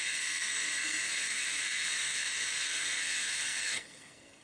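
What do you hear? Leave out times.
A long draw on an iJoy Goodger vape tank: two light clicks.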